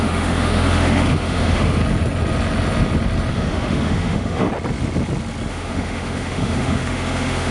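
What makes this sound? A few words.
skid steer engine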